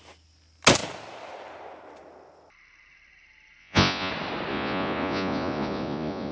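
Two shots from an FN FAL .308 battle rifle. The first rings out and fades over about two seconds. The second is followed by a loud, steady rushing noise that lasts several seconds and cuts off suddenly.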